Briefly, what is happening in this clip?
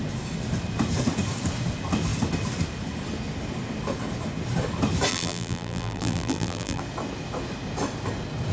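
Russian Railways passenger coaches rolling past, with a steady rumble and the regular clickety-clack of wheels over rail joints.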